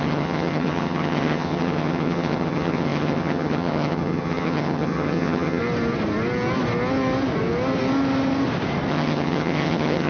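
Polaris Matryx XCR 850 snowmobile's two-stroke engine running while riding along a trail, its pitch rising and falling with the throttle, over a steady rush of noise.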